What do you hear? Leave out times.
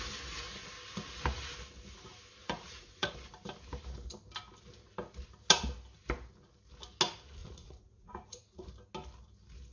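Wooden spoon stirring red cabbage and onions in a stainless steel pot, knocking and scraping against the pot's sides at irregular intervals.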